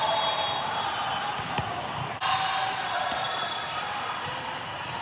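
Volleyball hall ambience: many voices chattering and calling in a large, echoing hall. A couple of sharp ball strikes land about two seconds in.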